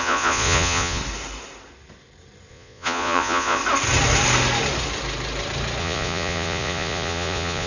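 Alfa Romeo GTV's Twin Spark four-cylinder engine cranking on the starter without catching, then cranked again about three seconds in. It catches, revs briefly and settles into a steady idle. This is the first start after a new cam belt and service: the variator is quiet, and a light tapping from hydraulic lifters still dry of oil after long standing is expected.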